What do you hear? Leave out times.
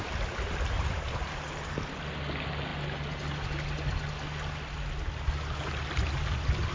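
Small river rippling over stones and shallows: a steady rush of water, with a low steady rumble underneath.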